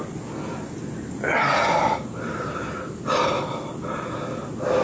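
A man breathing hard, winded from push-ups: three heavy breaths, the first about one and a half seconds in and the loudest.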